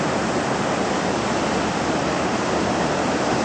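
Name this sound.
surf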